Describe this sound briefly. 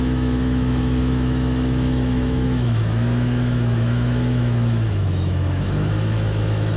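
Can-Am Commander side-by-side's V-twin engine running while driving along a sandy beach.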